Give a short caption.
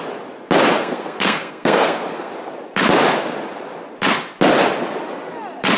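Fireworks going off shot after shot.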